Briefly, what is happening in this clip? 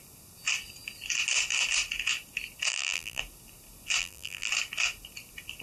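Plastic Meilong 3x3 speedcube being turned fast during a timed solve.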